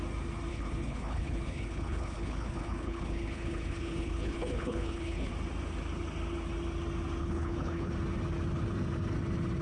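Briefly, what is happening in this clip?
A pneumatic grease pump running.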